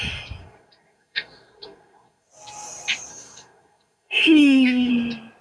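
A woman's breathing during a slow yoga shoulder exercise: a soft exhale at the start, a few faint clicks, and a voiced sigh, slightly falling in pitch, about four seconds in.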